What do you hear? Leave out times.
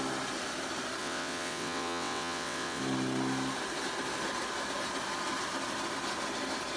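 Electric chaff cutter (straw and grass chopping machine) running with a steady mechanical whir from its motor and cutter drum.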